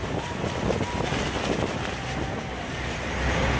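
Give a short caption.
Tour boat running through rough river water: the engine's low steady rumble under rushing, churning water, with wind buffeting the microphone.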